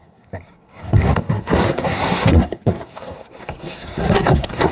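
Close handling noise: rubbing and scraping with several heavy thumps, the loudest about two and a half seconds in. It follows about a second of near silence.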